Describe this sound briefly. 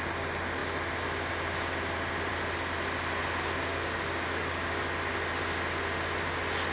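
Compressed air hissing steadily from a hand-held blow-gun nozzle as it blasts dust off a machine deck, over the steady drone of a large engine or compressor running.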